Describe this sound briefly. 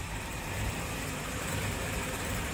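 Land Rover Series III petrol engine idling steadily after a tune-up with a new Weber carburettor. It runs better than before but is still a little choppy.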